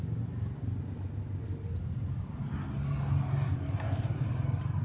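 Steady low rumble of street traffic with motorbikes passing, under faint background voices and scattered light clicks.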